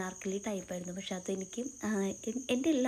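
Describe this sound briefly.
A woman's voice talking in quick phrases, over a steady high-pitched whine that does not change.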